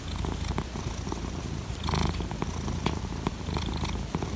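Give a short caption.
Domestic cat purring quietly and steadily as it is stroked on the head and drifts off to sleep; the low purr swells and eases with each breath, with faint light clicks over it.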